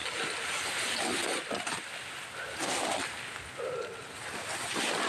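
Fern fronds and leafy undergrowth rustling and swishing as someone forces through dense brush, with three louder swishes.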